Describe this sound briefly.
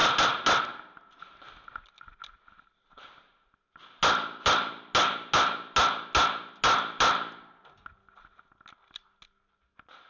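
Smith & Wesson M&P9L 9mm pistol firing in rapid strings.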